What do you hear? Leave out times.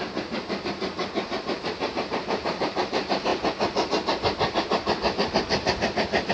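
Steam locomotive hauling a train, its exhaust beats coming in a fast, even rhythm and growing steadily louder as it approaches.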